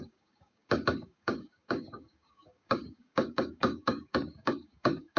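Marker pen writing on a whiteboard: an uneven run of short, sharp taps and scratches as the letters are drawn, with a pause of about a second near the middle.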